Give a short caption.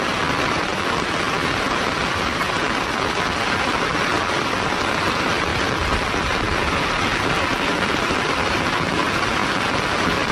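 Heavy rain falling steadily on a paved road and roadside vegetation: a constant, even hiss.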